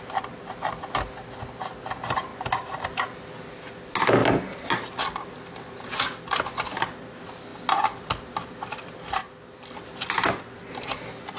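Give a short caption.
A screwdriver backing the screws out of a soldering tip polisher's plastic housing: scattered clicks and scrapes of the screws turning.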